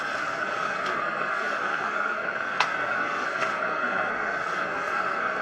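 A camping stove and the frying pan on it give a steady hiss throughout. A few light knocks come from a knife on a wooden chopping board as black pudding is sliced.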